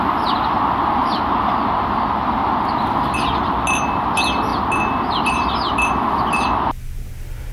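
Outdoor ambience: birds chirping over a steady hiss. From about three seconds in, a bright ringing tone like a small chime repeats evenly about twice a second. Near the end the sound cuts abruptly to quiet room tone.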